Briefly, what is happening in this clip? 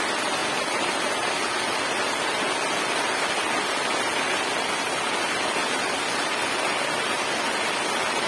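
Heavy rain falling steadily, an even unbroken hiss of downpour.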